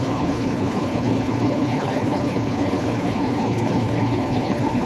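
Steady, loud machinery hum with several held tones, unchanging throughout: running mechanical equipment.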